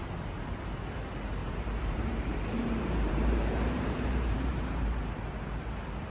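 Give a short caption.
City street traffic noise.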